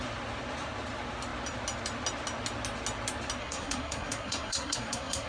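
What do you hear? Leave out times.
Kitchen knife tapping an eggshell to pierce a small hole before boiling: one sharper tap.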